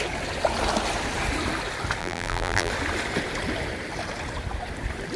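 Sea water washing steadily, with wind rumbling on the microphone and a few faint ticks.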